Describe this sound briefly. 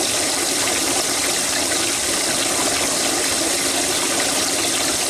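Water jetting from a homemade PVC spray bar with drilled holes and splashing into a freezer minnow tank, pumped up from a submersible pump in a filter bucket to aerate the water.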